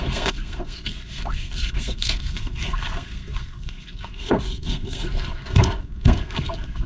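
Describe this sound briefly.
Fish being cleaned and cut with water.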